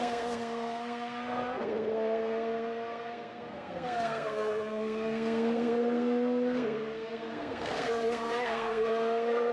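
2023 Formula 1 cars' turbocharged V6 hybrid engines, several cars in succession, each swelling loud as it passes and fading. The engine pitch steps abruptly with gear changes.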